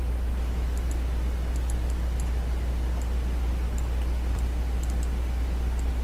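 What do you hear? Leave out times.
Scattered faint clicks of a computer mouse over a steady low hum.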